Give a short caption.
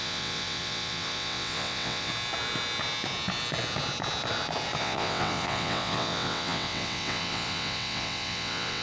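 Running footfalls on a rubber indoor track.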